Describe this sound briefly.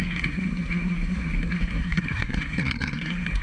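Recumbent trike rolling along a concrete path: steady rolling and chain-drive noise picked up close to the front chainring.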